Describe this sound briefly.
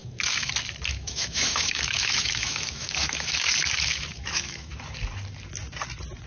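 Footsteps crunching on dry leaves and bare soil.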